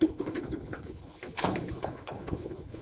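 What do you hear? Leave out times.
Water lapping against a small fishing boat at sea.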